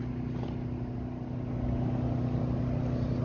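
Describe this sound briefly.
Distant pump running with a steady low hum, which sounds like a flooded house being pumped out.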